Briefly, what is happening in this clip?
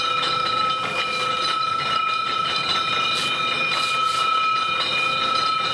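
Steady drone of factory machinery with a constant high whine at several fixed pitches, and a few light knocks.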